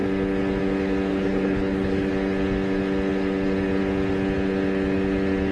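Allfa 9.8 hp outboard motor running at steady high revs, driving the boat at speed. Its pitch sags slightly near the end.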